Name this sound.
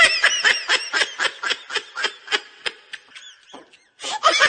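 laughter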